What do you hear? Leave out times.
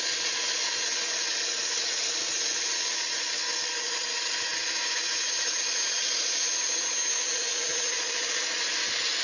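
Bandsaw running and its blade cutting a circle out of a wooden block, a steady sawing noise throughout. High whining tones in it slide slowly in pitch as the cut goes on.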